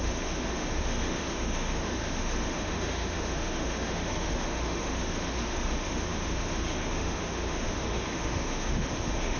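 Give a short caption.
Road vehicles idling while held at a closed railway level crossing: a steady low engine rumble under a constant high-pitched hiss.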